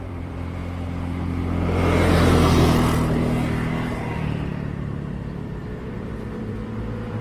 Various bird calls, Agricultural areas in mountain villages, traffic sound
Zoom H2n MS+XY